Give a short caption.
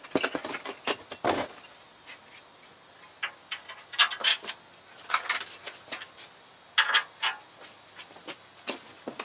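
Hand tools and small metal parts clinking and clattering in scattered sharp clicks, with short quiet gaps between.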